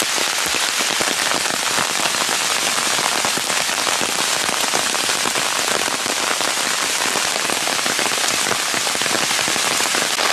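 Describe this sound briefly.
Steady monsoon rain falling, a dense patter of many drops.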